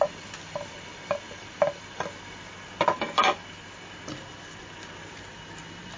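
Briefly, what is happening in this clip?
Thick tomato and green pepper sauce simmering in a non-stick pan.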